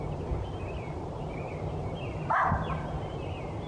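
Pit bull straining at the leash and breathing hard out of excitement, with faint, wavering high whines. One short, sharp sound from the dog comes about two and a half seconds in.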